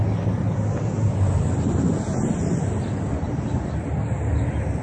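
Strong wind buffeting the microphone: a steady low rush of wind noise.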